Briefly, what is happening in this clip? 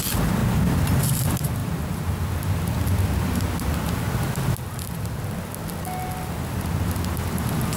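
Fire steel scraped with a striker to throw sparks into dry grass tinder: several short rasping scrapes.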